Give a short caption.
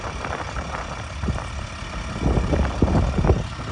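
Truck engine idling steadily.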